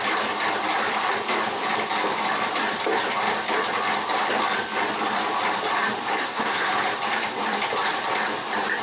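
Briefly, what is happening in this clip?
Small model steam engine running on steam from a gas-heated boiler: a fast, even run of exhaust puffs over a steady hiss. It is only just managing to turn the belt-driven Meccano model it drives.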